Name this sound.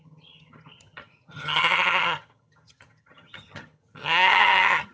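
sheep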